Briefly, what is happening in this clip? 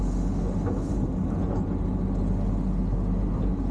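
A vehicle's engine running steadily, giving a continuous low drone with a few faint clicks.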